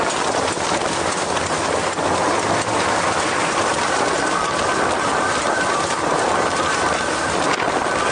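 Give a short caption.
Water and spray hissing past the hulls of a Hobie catamaran sailing at about 23 to 30 mph: a loud, steady rushing noise with little low rumble.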